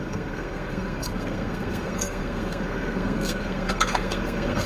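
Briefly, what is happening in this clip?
Irregular clicks and clinks of hand tools and metal parts as a backpack engine blower is reassembled, nuts being fitted and tightened with a socket wrench, over a steady mechanical hum.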